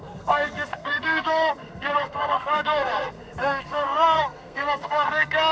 Speech done by a Morocco activist along the spanish revolution of the 15th of may. This is something it has taken place in Barcelona, but it must happen everywhere.